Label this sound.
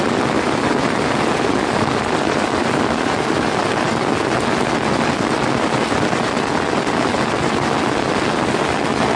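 rain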